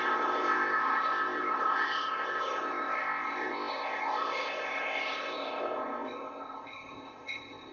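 Diesel freight locomotive's air horn sounding one long chord-like blast of about six seconds, starting sharply just after the start and trailing off near the end.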